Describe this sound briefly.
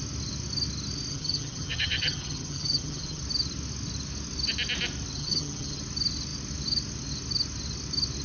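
Evening insect chorus of crickets or katydids.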